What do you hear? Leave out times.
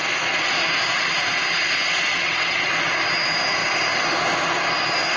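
Dassault Falcon 2000 business jet's turbofan engines running at taxi power: a steady jet rush with a thin high whine on top.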